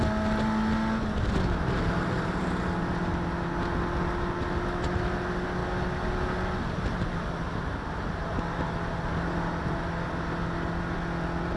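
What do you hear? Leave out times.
Race car engine heard from inside the cockpit, pulling hard with its pitch climbing slowly through the gear, over road and wind noise.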